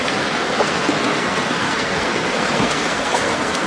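Steady rush of running stream water, with a few faint splashes from a hooked rainbow trout being played at the surface.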